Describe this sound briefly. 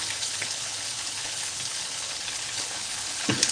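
Flour-coated shrimp deep-frying in hot oil in an electric deep fryer: a steady sizzle.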